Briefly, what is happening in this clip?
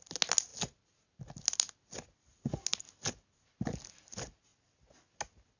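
Homemade slime being poked and squeezed by hand, giving irregular bursts of crackling clicks.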